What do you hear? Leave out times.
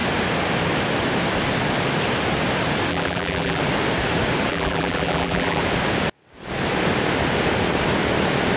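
Steady hiss of falling rain.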